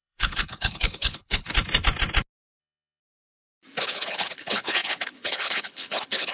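Pen scratching across paper in quick strokes: two short runs about half a second in, then a longer, brighter run from about three and a half seconds in.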